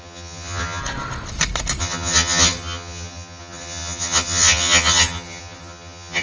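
Raw carp head being cut on an upright boti blade: two runs of quick crunching, scraping strokes as flesh and bone are worked against the edge, the first starting about one and a half seconds in and the second around four seconds in, then a single click near the end.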